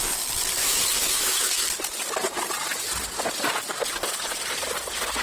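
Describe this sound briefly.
Water from a garden hose spraying onto a salt spreader.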